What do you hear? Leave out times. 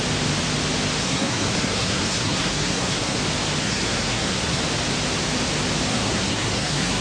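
Steady, unchanging hiss with a low electrical hum beneath it: the noise of an old film transfer that carries no sound of its own.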